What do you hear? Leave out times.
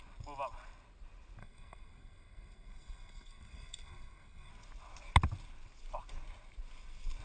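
Footsteps and rustling as a person pushes through tall grass.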